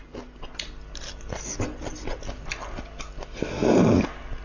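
Close-up eating sounds: chewing fried food, with small clicks of chopsticks. About three and a half seconds in comes a loud slurp from a bowl of thin drink.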